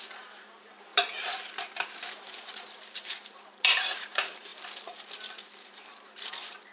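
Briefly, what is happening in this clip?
Metal spoon stirring chopped cabbage in a metal stockpot, scraping and clinking against the pot's sides in several bursts.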